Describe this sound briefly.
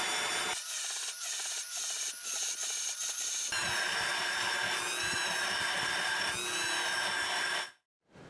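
Handheld rotary tool with a small abrasive point running at high speed against cast iron, a high whine that shifts in pitch a few times as it bears on the metal.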